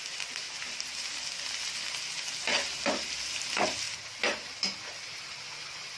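Sliced onions frying in oil in a nonstick frying pan, a steady sizzle, with a metal spatula scraping and knocking against the pan about five times from about two and a half to four and a half seconds in as they are stirred. The onions have turned pink and are being taken on to light brown.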